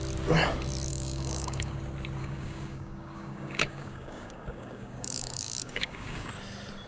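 Stream water sloshing around the angler, with a few light knocks and a short splash a little past the middle.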